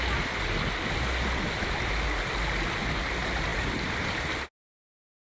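Shallow river stream rushing and gurgling over rocks, a steady dense wash of water with a deep rumble. It cuts off suddenly about four and a half seconds in.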